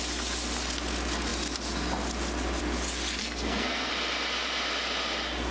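Steady hiss with a constant low hum, the background noise of the room and recording during a pause in speech; the hiss changes character for the last two seconds or so.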